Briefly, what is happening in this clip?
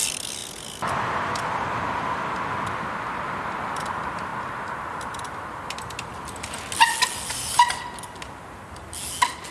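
Trials bike's rear freewheel hub ratcheting as the rider coasts, slowly fading.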